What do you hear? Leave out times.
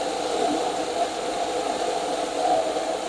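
Pork ribs sizzling in a frying pan, under a steady whirring hum.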